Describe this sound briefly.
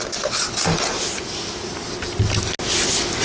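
Hands handling a styrofoam packing tray: a run of small clicks and knocks.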